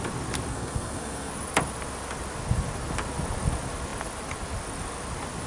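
Insects chirping in a high, wavering buzz, with wind rumbling low on the microphone and a few sharp clicks.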